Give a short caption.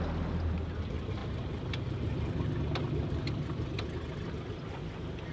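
Tiller-steered outboard motor on a duck boat running steadily.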